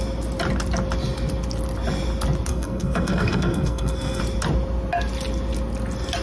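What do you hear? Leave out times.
A metal fork clicking and scraping against a glass bowl and a stainless steel skillet as shredded chicken and black bean filling is scooped and spread on a tortilla: light, irregular clicks.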